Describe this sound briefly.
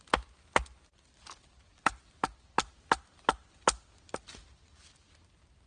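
Batoning and chopping a stick with an ESEE Junglas machete.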